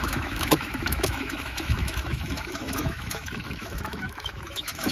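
Water splashing and trickling off an empty freon-cylinder fishing float as it is lifted out of the lake beside a boat, with a few light knocks.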